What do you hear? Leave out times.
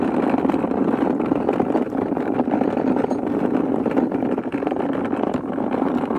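Small wheels of a homemade wooden cart rolling over rough, cracked asphalt, a steady rumble as it is pulled along with a plastic crate on board.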